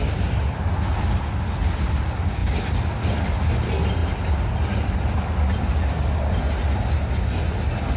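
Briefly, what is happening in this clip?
Freight train of covered grain hopper cars rolling past close by: a steady low rumble of steel wheels on the rails, with scattered sharp clicks and clacks.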